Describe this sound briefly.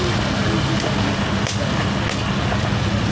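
Vegetables sizzling in a steel wok with occasional pops.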